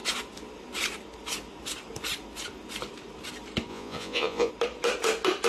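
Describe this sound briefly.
Plastic clicks and taps as a Ninja personal blender cup is handled and its blade base unscrewed.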